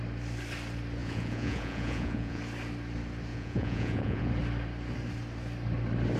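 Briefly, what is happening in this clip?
A small boat's engine running at a steady speed under way, with wind buffeting the microphone and choppy water rushing and slapping against the hull.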